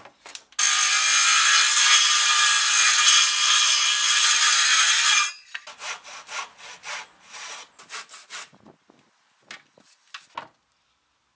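Circular saw cutting through timber for about five seconds, stopping abruptly. A quick run of short irregular sawing strokes follows, then a few light knocks.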